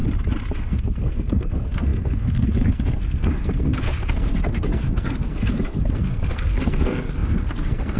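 Wind buffeting the microphone of a mountain biker's body-mounted camera on a fast descent, with the bike's frame and chain rattling and knocking as it rolls over a rocky trail.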